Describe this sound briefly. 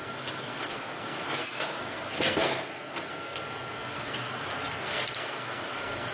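Dry, sugar-coated candied ginger slices being handled on a plate: scattered light clinks and taps.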